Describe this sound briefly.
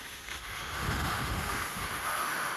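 Skis sliding and scraping over groomed, packed snow: a hiss that swells and fades several times.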